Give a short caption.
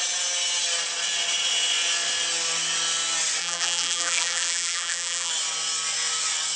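Angle grinder with a cut-off wheel cutting through a corrugated metal roofing sheet: a loud, steady high whine over a harsh grinding hiss.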